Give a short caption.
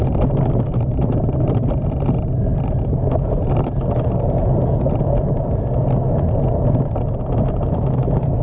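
Wind buffeting the microphone of a handlebar-mounted camera on a mountain bike riding fast along a dirt trail, a steady low rumble with the tyres rolling over the ground. Short knocks and rattles come from the bike going over bumps.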